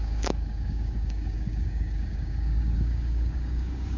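A car's steady low rumble heard from inside the cabin, with a single sharp click about half a second in.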